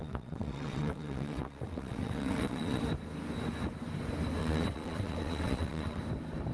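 Touring motorcycle's engine and road noise echoing inside a road tunnel, growing louder through the middle as the bike rides through. A thin steady high whine runs under it.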